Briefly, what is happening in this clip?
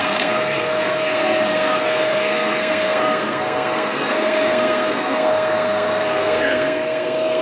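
Shark Navigator NV201 upright vacuum cleaner running on carpet, a steady motor whine under the rush of air, swelling and fading as it is pushed back and forth.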